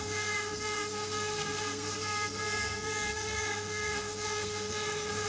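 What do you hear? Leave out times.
CNC router spindle running at a steady high-pitched whine while its tapered carving bit cuts a relief pattern into wood, with a constant hiss of cutting over it.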